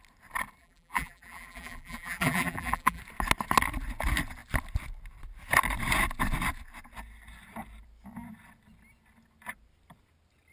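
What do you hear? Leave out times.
Paddle strokes splashing and water lapping against a paddleboard, heard close up from the board.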